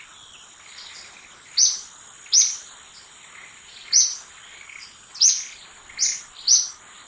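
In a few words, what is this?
bird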